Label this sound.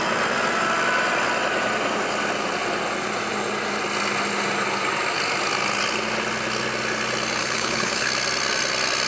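tractor engine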